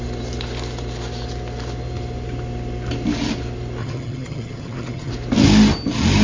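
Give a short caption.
Juki single-needle industrial sewing machine: its motor hums steadily.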